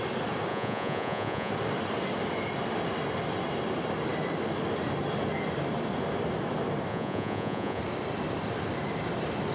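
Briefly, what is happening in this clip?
Double-deck car-carrier freight wagons running past at speed close by: a steady, loud rumble and rattle of wheels on the rails.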